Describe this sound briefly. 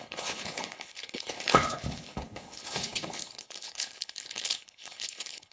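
Thin clear plastic bag holding a clutch throwout bearing crinkling as it is handled and opened by hand.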